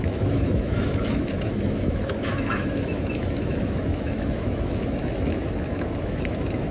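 Wind buffeting a phone's microphone on a moving bicycle: a steady low rumble, with a few faint clicks about a half to two and a half seconds in.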